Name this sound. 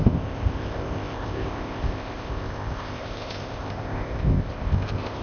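traffic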